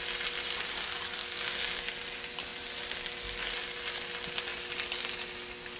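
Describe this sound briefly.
Eggs and slices of Canadian bacon frying in butter on a flat-top griddle: a steady sizzling hiss with light, scattered crackles.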